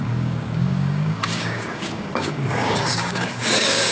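A metal spoon scooping sour-cream dip from a small bowl onto a ceramic plate, with a couple of light clinks, over low held tones that shift in pitch. A short hissing rush comes near the end.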